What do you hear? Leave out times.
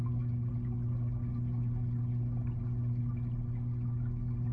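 Aquarium filter pump humming steadily, heard underwater inside the fish tank, with a faint irregular crackle of water over the hum.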